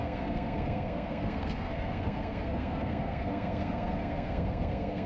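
Steady, loud rumble of wind and road noise from travelling along the road.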